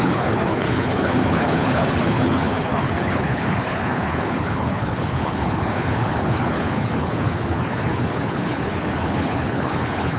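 Steady engine drone mixed with a rushing noise, unchanging and without distinct events.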